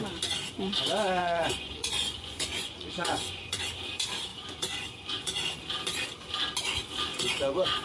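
Metal ladle scraping and clinking against a wok over and over as red beans are stir-roasted over a wood fire, with the beans rattling and a light sizzling hiss underneath.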